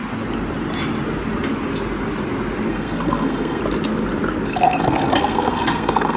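Drink poured from a glass jug into a glass tumbler, a steady splashing stream whose pitch rises a little as the glass fills in the second half.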